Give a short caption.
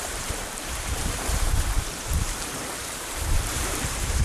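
Small bay waves lapping and washing onto a sandy, pebbly shore, with gusts of wind buffeting the microphone.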